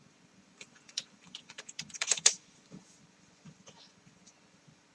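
Typing on a computer keyboard: a run of irregular key clicks that is quickest a little past the middle, then a few scattered taps.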